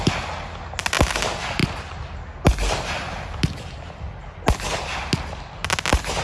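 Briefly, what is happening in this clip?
Sky Bacon Jewelry Box, a 19-shot 200-gram consumer firework cake, firing its shots in sequence.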